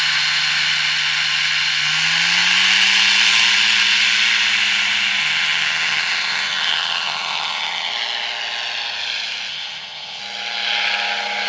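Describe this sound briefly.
Powered parachute's engine and propeller.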